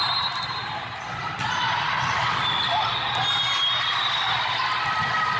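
Indoor volleyball rally: the ball is struck and players' shoes squeak in short high chirps on the court. Voices of players and spectators ring out in the echoing gym.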